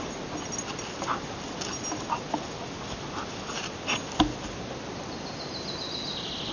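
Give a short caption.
A dog tussling with a heavy wooden log on grass: scattered soft knocks and rustles.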